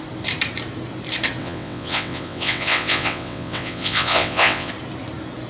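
Protective film being peeled off a plastic base plate: crackling rustles in about five short bursts, the loudest near the end.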